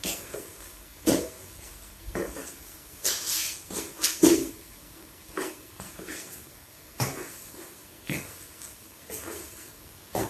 Indoor footsteps foley
Passi dentro registrati dentro casa
My footsteps recorded by samsung galaxy a51
walk, footstep, walking, step, concrete, indoor, footsteps, running, feet, steps, foley, foot